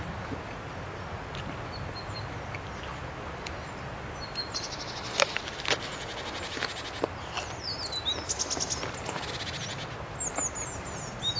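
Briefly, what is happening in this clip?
Small birds chirping and calling over a steady outdoor hiss: quick series of short, high chirps and trills.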